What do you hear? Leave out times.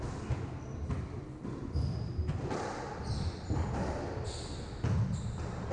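Squash rally on a wooden court: repeated sharp knocks of the ball off rackets and walls, with shoes squeaking and thudding on the floor as the players scramble.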